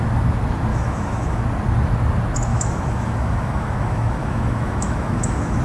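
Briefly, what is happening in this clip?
European robin giving short, sharp tick calls, mostly in quick pairs, several times, over a low steady background rumble.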